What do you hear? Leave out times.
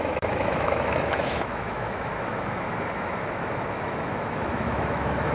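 Heavy truck engine running steadily close by, with two short bursts of air hiss from its air brakes.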